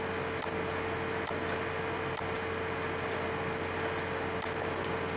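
Computer mouse clicking: four sharp clicks spread over a few seconds, with a few fainter ticks after the last. A faint steady hum and hiss run underneath.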